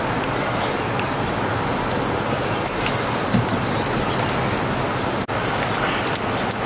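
Steady outdoor background noise, an even hiss, with a few faint scattered clicks.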